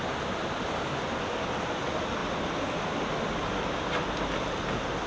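Steady rushing of flowing creek water, an even hiss with no pauses.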